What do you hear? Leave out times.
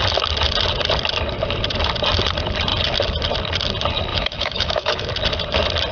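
Felt carbon 29er mountain bike ridden hard along a dirt trail: tyres crunching over the ground and the bike rattling and clattering over bumps. The clatter comes in many short sharp knocks over a steady low rumble.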